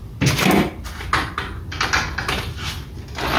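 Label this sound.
tool handling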